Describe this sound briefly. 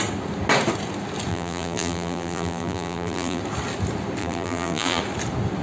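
Handling noise from a glass-top two-burner gas cooktop with a steel body being lifted, turned over and unpacked: scattered knocks and clicks, half a dozen or so, over a steady background hiss.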